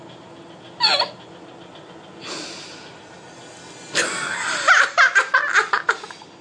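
Laughter: a short high squeal about a second in, then a breathy outburst about four seconds in that breaks into a run of quick bursts of laughing.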